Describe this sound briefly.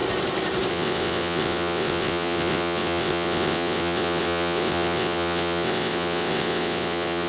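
Commercial multi-head embroidery machines running steadily, a rapid mechanical stitching sound over a constant hum.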